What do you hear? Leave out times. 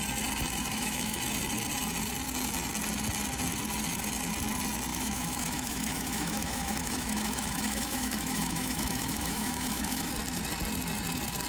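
Stick-welding arc of a 5/32-inch 6010 electrode burning steadily as the rod is dragged along the joint, a constant hissing arc noise over a steady low hum.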